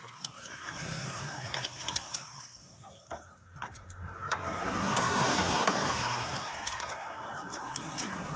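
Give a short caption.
Hand tools working the spark plugs out of a Toyota Prius engine: scattered metallic clicks and knocks from the socket and extension in the plug wells, over a steady background rumble.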